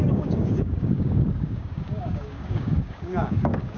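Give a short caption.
Water sloshing and splashing as a herd of long-horned cattle swims across a river, under steady wind noise on the microphone.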